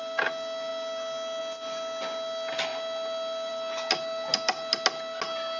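An electric woodworking machine running with a steady whine, with irregular sharp clicks and knocks over it.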